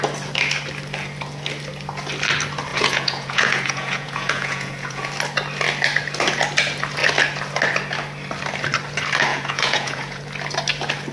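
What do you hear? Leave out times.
Two pit bulls chewing raw duck necks, with wet chewing and a quick run of short crunches and cracks as the bones break, over a steady low hum.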